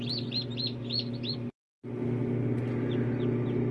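Newly hatched chicks peeping inside an egg incubator: quick downward-sliding cheeps, several a second, over the incubator's steady hum. The sound cuts out for a moment just before halfway, then the hum resumes with the peeps fainter.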